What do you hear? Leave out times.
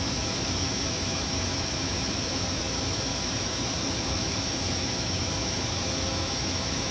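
Giddings & Lewis 72-inch CNC vertical boring mill running with its rotary table spinning: a steady mechanical hum and whine with several held tones and a hiss above them.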